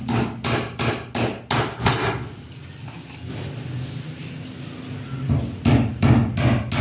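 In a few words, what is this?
hammer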